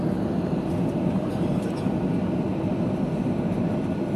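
Steady noise of an airliner's jet engines and rushing air, heard from inside the passenger cabin.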